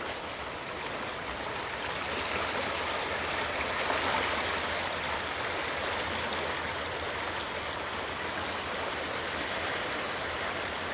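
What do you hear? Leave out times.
A fast-flowing river running over shallow riffles: a steady rushing hiss of moving water.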